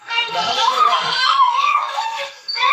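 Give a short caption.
A young child's high-pitched voice calling out in two drawn-out stretches.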